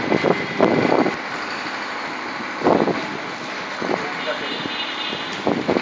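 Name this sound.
voices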